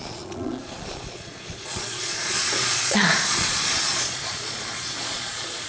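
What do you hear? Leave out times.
Cubed potatoes frying in a hot pan on a gas stove.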